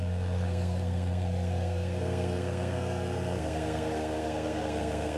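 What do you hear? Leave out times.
Paramotor's two-stroke engine and propeller running in flight.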